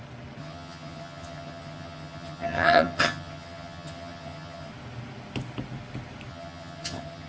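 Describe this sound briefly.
A few light clinks of a metal spoon and dishes over a steady low kitchen hum.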